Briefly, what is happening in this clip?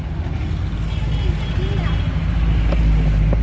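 Street traffic: motor vehicle engines running close by.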